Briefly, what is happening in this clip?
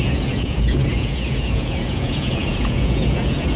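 Steady low rumble of a moving vehicle, with a busy chatter of many birds calling over it.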